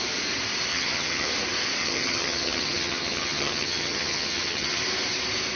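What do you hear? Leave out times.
Steady mechanical drone of workshop machinery running, an even whirring noise with faint, constant high whine tones.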